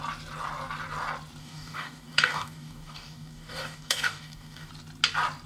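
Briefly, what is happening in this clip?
A plastic ladle stirring thick curry in a clay pot, with a handful of sharp scrapes against the pot at irregular intervals over the soft sizzle of the simmering curry.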